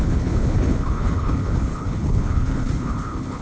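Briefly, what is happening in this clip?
2016 Kawasaki KLR650's single-cylinder engine pulling through the gears with rising pitch.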